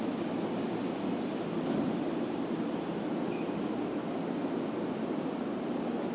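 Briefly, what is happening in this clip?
Steady, even hum and rumble of a subway train standing at an underground station platform.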